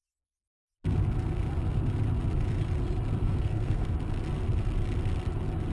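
Silence for about a second, then a steady run of a moving car's road and engine noise, heaviest in the low end.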